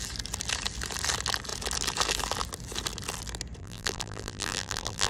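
A foil-lined plastic wrapper crinkling and tearing as it is pulled open by hand, in a run of crackly rustles that are loudest in the middle and again near the end.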